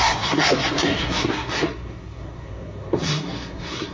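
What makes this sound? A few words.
saw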